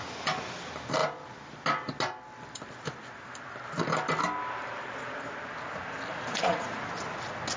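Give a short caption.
Handling noise.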